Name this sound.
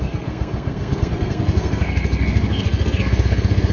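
motorcycle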